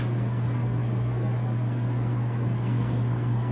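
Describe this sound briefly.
Room air-conditioning unit running with a steady low hum and an even rushing noise, with a few faint ticks over it.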